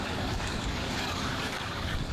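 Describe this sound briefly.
Radio-controlled 2WD short-course trucks racing on a dirt track, their motors whining up and down as they pass and accelerate.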